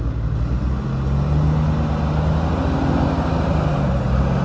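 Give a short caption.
Toyota LandCruiser 80 series engine under load working through deep ruts, its note rising and falling with the throttle.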